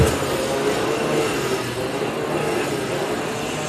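A single dull thump just after the start, as a bottle or bowl is set down on a tabletop, then a steady low hum underneath.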